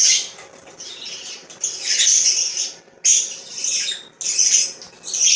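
Budgerigar chicks giving harsh, raspy calls, about six in a row with short gaps between them, typical of nestlings begging to be fed.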